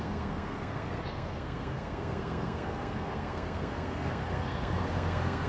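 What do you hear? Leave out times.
City street traffic.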